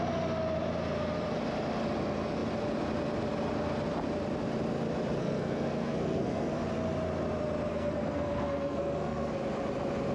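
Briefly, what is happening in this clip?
Honda Africa Twin CRF1000L's parallel-twin engine running at road speed under a steady rush of wind on the microphone.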